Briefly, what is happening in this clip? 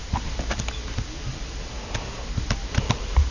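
Irregular clicking and tapping on a laptop.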